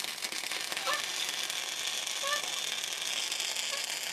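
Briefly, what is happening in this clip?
MIG welding arc crackling and spattering steadily as an automated torch welds a piece onto a barrel's metal top sheet.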